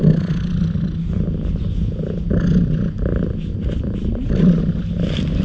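Domestic cat purring loudly and steadily while being stroked. The purr swells and eases about once a second with its breathing.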